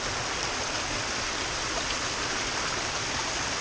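Small hot-spring creek rushing steadily over rocks, with a low uneven rumble underneath.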